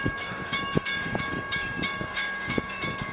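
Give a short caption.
Amtrak Vermonter passenger train with a GE Genesis P42DC locomotive approaching and passing. Its horn sounds a chord in two long blasts.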